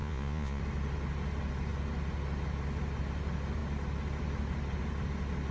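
Steady low hum of an idling semi-truck's diesel engine, heard from inside the cab.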